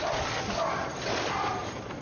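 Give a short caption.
Several dogs barking over and over in quick, overlapping runs, with short lulls between the runs.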